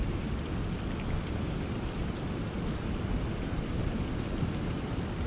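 Rainwater running down a rock cliff face after a heavy storm, over the steady low rush of a rough sea.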